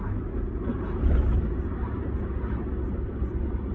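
Vehicle driving, heard inside the cabin, with a low rumble that swells about a second in. The driver hears a weird noise from underneath that sounds like a crowbar thrown into the suspension, and he ties it to the four-wheel drive having been disconnected.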